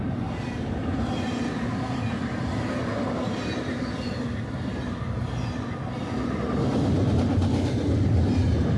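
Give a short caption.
Double-stack intermodal well cars rolling past at close range: steady, loud wheel-on-rail rumble, with faint high-pitched wheel squeal ringing over it.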